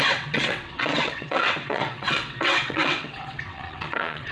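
Kitchen utensils and dishes being handled: about ten short knocks and scrapes of a knife, board and dishes at irregular intervals, as chopped onion is cleared away.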